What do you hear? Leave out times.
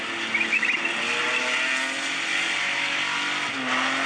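Car doing a burnout: the engine is held at high revs, its pitch rising and falling, while the spinning rear tyres squeal on and off.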